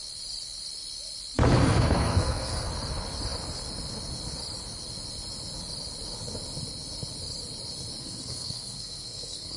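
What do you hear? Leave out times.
Aerial firework shells bursting.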